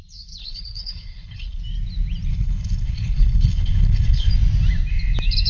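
Several birds chirping and calling over a deep, steady rumble, which is the loudest sound. The whole swells up over the first few seconds.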